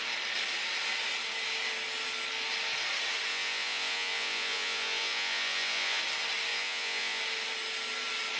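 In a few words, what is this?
angle grinder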